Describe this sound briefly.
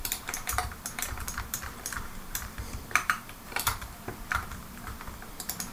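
Computer keyboard keys and mouse buttons clicking in an irregular, fairly quiet run of light taps, as shortcuts and edits are made in 3D modelling software.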